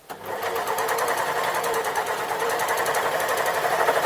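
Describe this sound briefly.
Overlocker (serger) running at a steady speed, overlocking the raw bottom edge of a lightweight jacket. A few light clicks come before it starts.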